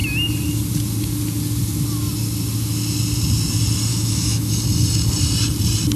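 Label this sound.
rumble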